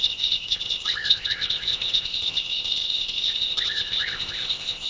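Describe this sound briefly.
Dense chorus of high, rapidly pulsing animal trills over a steady high-pitched whine.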